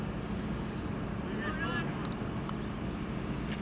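Heavy truck engine idling steadily, with a short hiss of air brakes about half a second in.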